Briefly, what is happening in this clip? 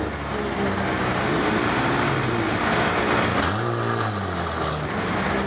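Stock car engine heard from inside the cockpit, running steadily with the revs dropping and climbing again several times.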